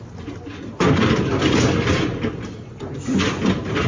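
Steel cattle crush clattering and rattling as its head gate is worked, in a loud bout starting suddenly about a second in and another near the end.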